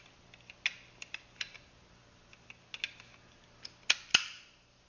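Irregular sharp plastic clicks and small rattles of a tripod's pan head and quick-release plate being handled and its locking parts worked, with two louder snaps in quick succession about four seconds in.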